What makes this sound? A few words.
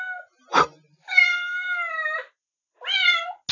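cat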